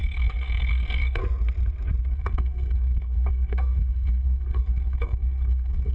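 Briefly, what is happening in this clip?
Cyclocross bike ridden fast over a leaf-covered dirt trail, heard from a handlebar-mounted camera: heavy wind buffeting and rumble on the microphone, with constant rattling of the bike over the bumps.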